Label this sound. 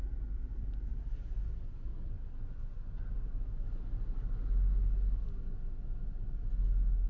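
vehicle rumble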